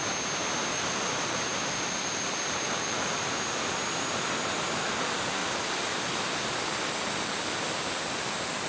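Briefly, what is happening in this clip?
Fighter-jet turbine engine of a jet dragster running on the ground, loud.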